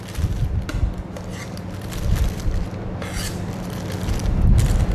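Plastic piping bag crinkling and rustling as whipped cream is scraped into it with a spatula and the bag is squeezed, with low rubbing thumps and a steady low hum underneath.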